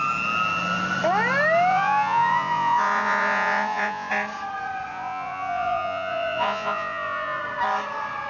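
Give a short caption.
Fire engine's Q siren.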